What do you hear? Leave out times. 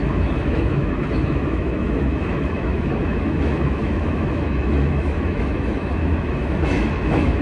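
R160B subway train running along the track, heard on board: a steady rumble of wheels on rail with some clickety-clack.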